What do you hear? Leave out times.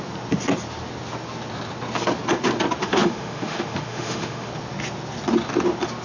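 Hands handling a Nissan Skyline R33 GT-R plastic dashboard and its metal airbag lid: scattered clicks, knocks and rubs, over a faint steady low hum.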